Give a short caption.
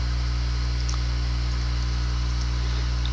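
Steady low electrical hum with a stack of even overtones.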